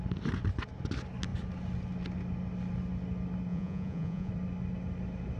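Bombardier CRJ-900's rear-mounted jet engines running steadily on the ground, heard as a steady hum with a strong low tone inside the cabin. A few sharp clicks and knocks sound in the first second and a half, and one more a little after two seconds in.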